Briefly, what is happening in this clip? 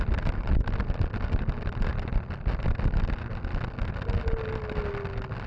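Loud rumble and rattle with wind on the microphone of a camera moving along pavement, dense with small knocks.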